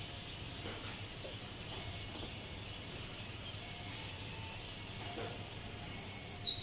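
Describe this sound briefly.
Steady high-pitched insect chorus from the forest.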